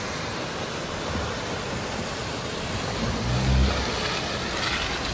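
A 2005 Toyota RAV4's engine pulling the car slowly up a muddy track through a shallow stream, swelling briefly about three to four seconds in as it comes closest, over the steady rush of a nearby waterfall.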